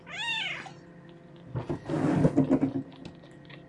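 A one-week-old kitten gives one short, high cry that rises and falls in pitch about half a second in. About two seconds in comes a rustling scuffle of the towel as she is picked up.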